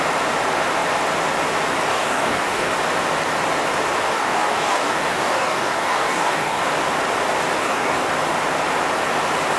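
Heavy rain falling steadily, an even hiss that does not change in level.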